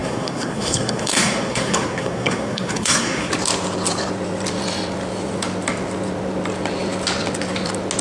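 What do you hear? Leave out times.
Hands threading thin wires through an opened HP Pavilion laptop's plastic chassis: scattered small clicks and taps, with a few sharper ones, over a faint steady hum.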